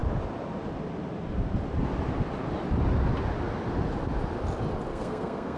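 Wind buffeting the microphone over steady surf noise, with strong gusts at the start and again around two and a half seconds in. A faint click near the end.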